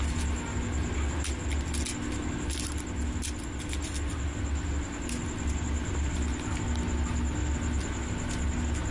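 Scattered light clicks and taps from hands working small vegetables over a kitchen blade, over a steady low hum.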